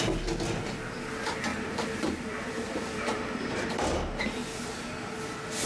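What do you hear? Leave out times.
DEVE hydraulic elevator car in operation: a steady hum with a string of clicks and knocks.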